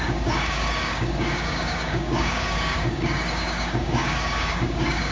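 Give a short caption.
Direct-to-garment inkjet printer printing onto a T-shirt.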